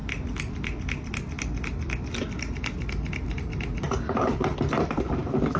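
Makeup bottles and packaging being handled on a table: an even run of light clicks, about three a second, then a louder, irregular clatter near the end, over a steady low hum.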